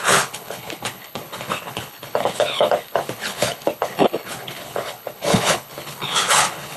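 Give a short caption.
Irregular clicks, taps and rustles of hands handling a small plastic flower pot and craft materials on a table.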